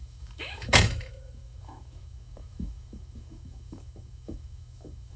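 A single sharp hand clap about a second in, the loudest sound, among faint scattered small taps.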